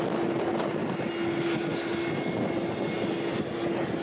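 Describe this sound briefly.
Airbus A330-200 jet engines running at taxi power as the airliner rolls past.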